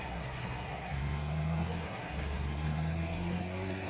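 Tractor diesel engine heard from inside the cab, pulling under load. It gets louder about a second in, dips briefly around two seconds, then comes back up with its pitch creeping slightly higher as black smoke puffs from the exhaust stack.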